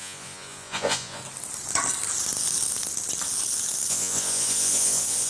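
Chopped onion sizzling in hot olive oil in a cast-iron kazan while a metal slotted spoon stirs it. After a couple of short knocks, the sizzle starts about two seconds in and then holds steady.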